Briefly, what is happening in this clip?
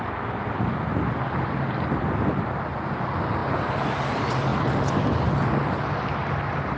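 Road traffic: cars and SUVs driving past and turning onto a freeway on-ramp, a steady wash of tyre and engine noise.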